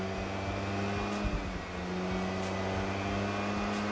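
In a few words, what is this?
car engine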